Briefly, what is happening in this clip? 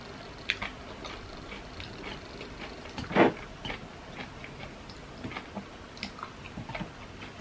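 Close-miked chewing of soft food, boiled potato and fried mushrooms, with many small wet mouth clicks and smacks at an irregular pace.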